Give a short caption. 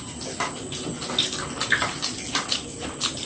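Soft chewing and lip-smacking of people eating egg chow mein noodles.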